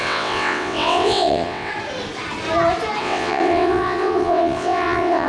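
Young children's voices, unclear speech, with a long drawn-out vocal stretch in the second half that ends shortly before the close.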